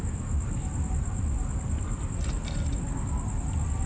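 Wading in shallow water at night. There are a few soft splashes from a foot or scoop net moving through the water about two and a half seconds in, over a steady low rumble and a constant high trill of night insects.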